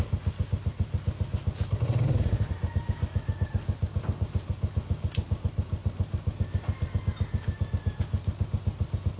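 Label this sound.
engine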